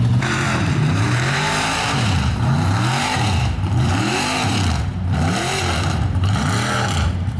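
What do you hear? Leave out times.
Lifted mud-bog trucks' engines revving hard as they churn through deep mud, the pitch surging up and dropping again and again. The sound changes abruptly a few times as one truck gives way to the next.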